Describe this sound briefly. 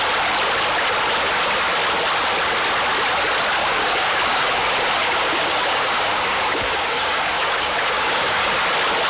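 Loud, steady rush of pouring water, as from a spa spilling over its edge into a pool, continuous and unchanging.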